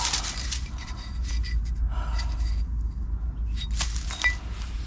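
Dry grass and twigs rustling as a hand handles a fragment of old tomb brick, with two sharp clicks about four seconds in.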